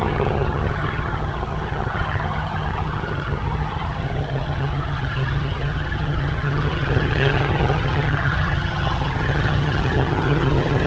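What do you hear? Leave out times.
English Electric Class 37 diesel locomotive working hard up a long climb with a heavy train, its V12 engine growing louder as it approaches.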